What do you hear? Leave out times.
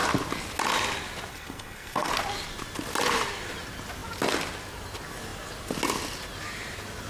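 Tennis rally.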